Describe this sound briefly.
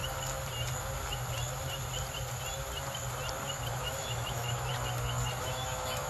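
Steady outdoor nature ambience: a high insect-like drone over a low steady hum.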